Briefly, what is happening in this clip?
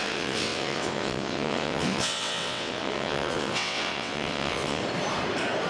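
Field-Brundage cam-stopper stationary gas engine running.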